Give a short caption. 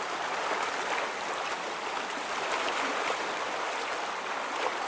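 Rippling, trickling water: a steady, even wash with small splashes and ticks scattered through it.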